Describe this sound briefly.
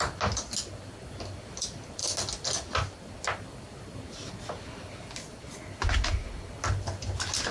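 Scattered light clicks and taps as makeup brushes and eyeshadow products are picked up and handled on a tabletop.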